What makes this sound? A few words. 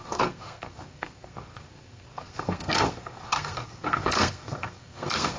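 paper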